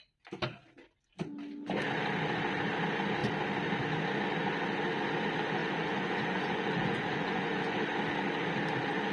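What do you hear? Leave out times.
A few clinks and knocks of metal parts.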